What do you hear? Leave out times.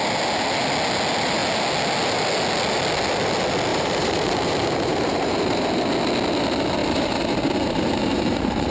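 Delta IV Medium+ (4,2) rocket at liftoff.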